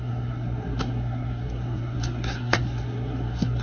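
A deck of tarot cards being shuffled: one sharp card click about a second in, then quick flicking of cards starting about halfway through, over a steady low hum.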